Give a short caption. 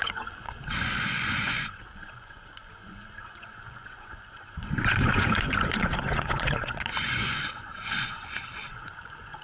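Scuba diver breathing through a regulator underwater.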